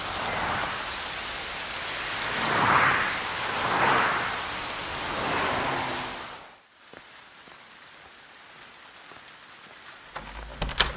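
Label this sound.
rain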